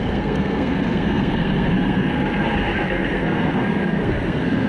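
Diesel multiple-unit passenger train running, a steady rumble without breaks.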